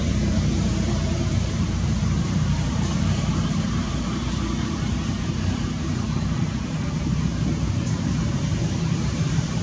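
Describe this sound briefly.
Steady low engine rumble with a faint steady hum.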